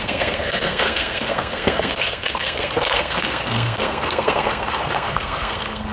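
A crowd of young crocodiles jostling over thrown chunks of meat on a wet floor: irregular sharp clacks and knocks of jaws and scaly bodies, with wet scraping and splashing.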